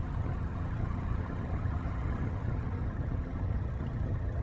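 BMW R1200GS Adventure's boxer-twin engine running steadily as the motorcycle rolls along at low speed, with a steady rush of wind and road noise.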